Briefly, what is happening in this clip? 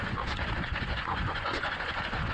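Fast-forwarded riding noise of a mountain bike climbing a gravel forest road: tyres crunching on gravel, sped up into a rapid, even chatter.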